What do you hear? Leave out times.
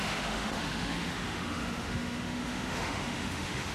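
Gusty wind buffeting the microphone in a rainstorm.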